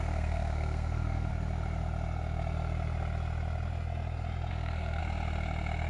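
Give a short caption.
Eicher diesel tractor engine running steadily as the tractor ploughs through wet mud, with only slight rises and falls in level.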